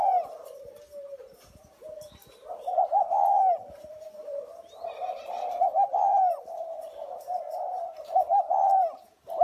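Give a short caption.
Spotted doves cooing in runs of short, repeated low notes.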